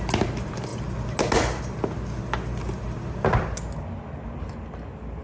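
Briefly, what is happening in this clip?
Three sharp knocks of kitchenware during cooking.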